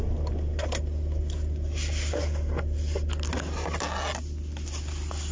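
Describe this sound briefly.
Handling noise from a phone being grabbed and tipped by hand: rustling scrapes and scattered light clicks. Under it runs a steady low hum from the Nissan X-Trail's idling engine, heard inside the cabin.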